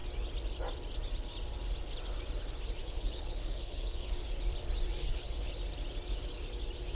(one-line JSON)
{"title": "in the countryside, Lithuania", "date": "2014-11-19 15:50:00", "description": "just short stop documenting autumnal countryside", "latitude": "55.53", "longitude": "25.56", "altitude": "95", "timezone": "Europe/Vilnius"}